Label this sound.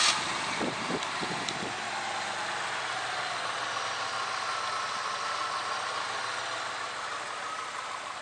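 car engine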